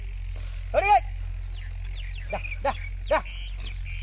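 A man's short, sharp shouted calls driving a pair of draught bullocks that pull a levelling board: a loud double call about a second in, then three quicker calls near the end.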